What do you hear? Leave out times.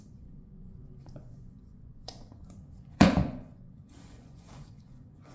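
Smartphone box and packaging being handled: faint rustles and small clicks.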